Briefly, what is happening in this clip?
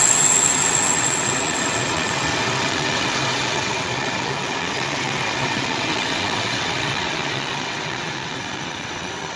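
An EU07 electric locomotive hauling a passenger train comes up and passes close by.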